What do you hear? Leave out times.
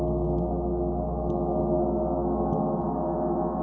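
Large chau gong played with a soft felt mallet in a continuous roll: a sustained wash of many overlapping tones that swells steadily louder.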